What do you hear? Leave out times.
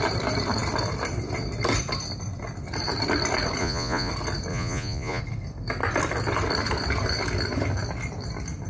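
Plastic balls rolling and rattling around the ball track of a round cardboard cat scratcher toy, batted by a kitten, with clicks and clinks as they knock against the track.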